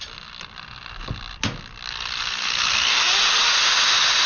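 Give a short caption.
Corded electric drill running.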